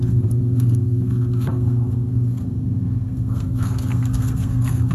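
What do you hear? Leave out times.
Dzungarian hamster rustling and scratching in wood-shaving bedding: scattered light crackles and scrapes. Under them runs a steady low electrical hum.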